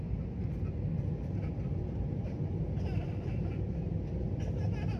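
Steady roar of engines and airflow heard inside the cabin of an AirAsia Airbus A320-family jet descending toward landing.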